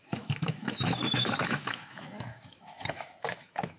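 Plastic container being handled and tilted, giving a cluster of soft knocks and rattles in the first two seconds, a brief high tone about a second in, and a few single knocks later.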